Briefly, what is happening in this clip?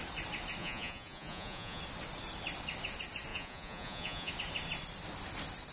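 Insects chirping.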